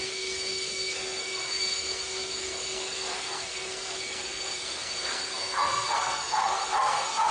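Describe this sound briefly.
Steady hum of an appliance motor running in the room.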